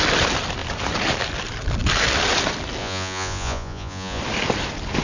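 Plastic trash bags crinkling and rustling as they are handled and pulled about, in several uneven bursts.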